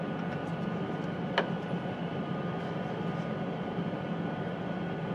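Steady fan hum with a few faint steady tones, and a few light clicks, the sharpest about one and a half seconds in, as a glass sample tube with a metal end cap is set into the polarimeter's cradle.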